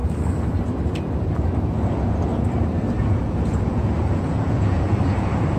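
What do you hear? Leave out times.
Steady low rumble of road traffic in an open city street soundscape, with a few faint ticks.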